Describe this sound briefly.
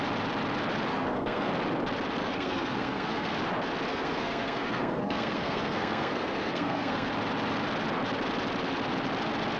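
Steady, dense noise of aircraft engines on a 1940s film soundtrack, even in level throughout, with a few brief dips in the upper range.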